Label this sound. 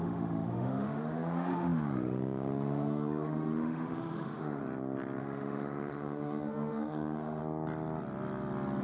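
motorcycle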